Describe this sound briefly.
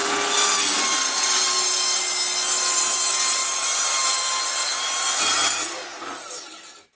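Handheld circular saw cutting through a sheet of OSB board.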